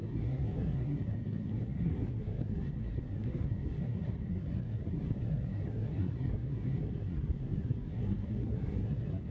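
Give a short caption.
Airbus A320 cabin noise in flight: the steady, deep roar of the engines and airflow heard from a seat behind the wing.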